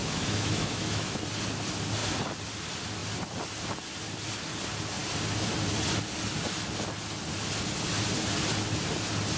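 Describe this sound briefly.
Boat engine running steadily under way with a low hum, under wind buffeting the microphone and water rushing past the hull.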